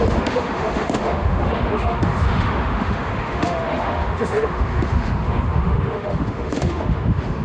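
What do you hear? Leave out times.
Soft tennis rally.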